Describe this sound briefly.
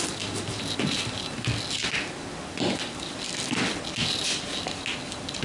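Kittens scrabbling and pouncing on a wooden floor while playing with a cat wand toy: an irregular string of soft scratches, taps and rustles.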